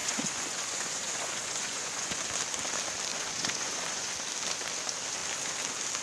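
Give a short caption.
Steady rain falling, with scattered ticks of single drops landing close by.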